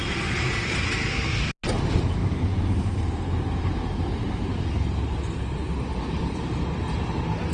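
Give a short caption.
Road traffic at a roadside bus stop: vehicle engines and tyres passing, with a few short horn toots.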